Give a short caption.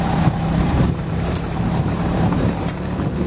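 Motorcycle engine running at a steady pitch while riding along a dirt track.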